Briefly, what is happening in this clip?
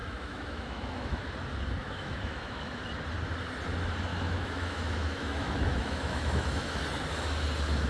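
Road vehicle noise: a steady low rumble with a hiss of tyres and wind.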